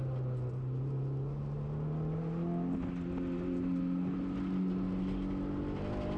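Honda S2000 AP1's 2.0-litre four-cylinder engine heard from inside the cabin, pulling under load. It holds low revs for a second or so, then rises steadily in pitch as the car accelerates out of a slow corner.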